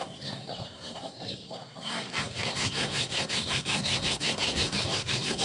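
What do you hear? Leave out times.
Hand-drill friction fire: a wooden spindle spun back and forth between the palms, drilling into a flat wooden hearth board with a steady rubbing, grinding noise.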